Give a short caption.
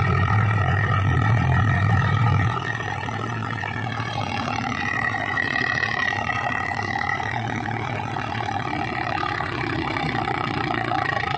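Swaraj 834 XM tractor's 35 hp diesel engine working under heavy load, hauling a loaded trolley through mud.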